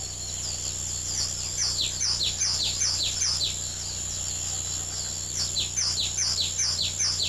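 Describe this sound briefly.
A songbird singing.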